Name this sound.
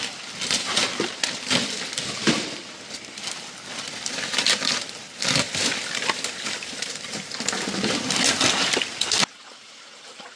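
rustling vegetation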